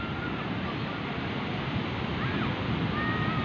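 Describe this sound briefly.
Ocean surf washing in as a steady rush of noise, with wind buffeting the microphone, growing slightly louder.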